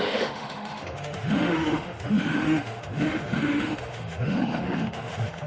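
Harsh black-metal growled vocals in a run of short, rough phrases over electric guitar.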